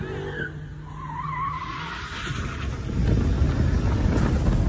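Dodge Charger doing a burnout in circles: engine held at high revs while the rear tyres spin and squeal on the pavement. It gets louder and rougher about three seconds in.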